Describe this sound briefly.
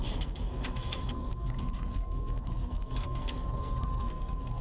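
Car cabin noise while driving: a steady low rumble of engine and tyres on the road, with a thin steady whine over it.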